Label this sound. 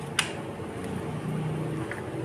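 engine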